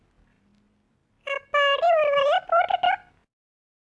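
A high, squeaky call in a few short, sliding phrases, starting about one and a half seconds in and lasting about two seconds.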